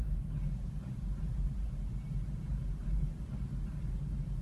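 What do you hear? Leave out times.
Freight train of covered hopper cars rolling past a grade crossing, a steady low rumble heard from inside a car.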